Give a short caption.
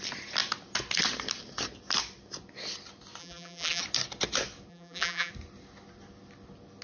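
Plastic pudding cup being opened.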